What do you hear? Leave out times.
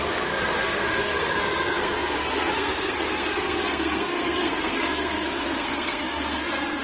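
A JetCat PHT3 gas-turbine-powered 1:4 scale Hughes 500D RC helicopter in flight, its turbine and two-metre main rotor making a continuous jet-like rush.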